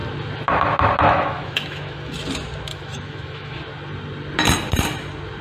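Metal forks clinking and scraping against a bowl and a frying pan while handling frying pastries: a quick run of clicks about half a second in and a louder cluster near the end, over the steady sizzle of hot frying oil.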